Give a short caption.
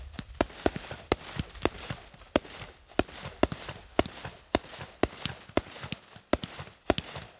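Winda 'Wings of Fire' 30-shot, 500-gram firework cake firing gold brocade mines and breaks.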